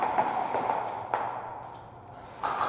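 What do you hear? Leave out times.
Footsteps and gear shuffling on a concrete warehouse floor, in a reverberant hall.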